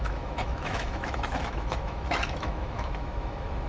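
Irregular crackly crunching of someone chewing a crispy waffle-cut fry, over a low steady hum.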